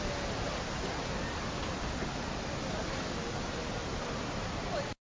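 Steady rushing roar of Iguazu Falls' water, with faint crowd voices now and then. It cuts off suddenly about five seconds in.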